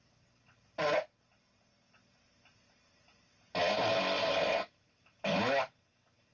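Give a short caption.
Fart sounds.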